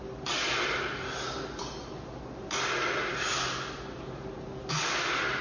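A weightlifter's sharp, forceful breaths under the effort of seated barbell presses: three strong ones about two seconds apart, with a smaller one between the second and third, each fading quickly.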